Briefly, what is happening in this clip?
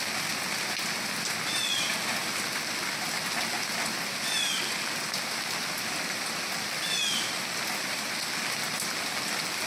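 Steady rain falling, an even hiss with scattered sharp drip ticks.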